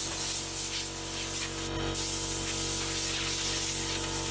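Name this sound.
air blow gun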